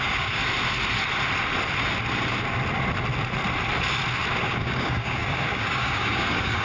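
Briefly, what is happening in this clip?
Freefall wind rushing steadily and loudly over a skydiver's camera microphone.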